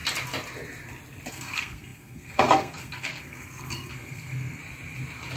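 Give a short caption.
Scattered light clinks and knocks of a vessel against a metal kadai as drained basmati rice is tipped onto the masala.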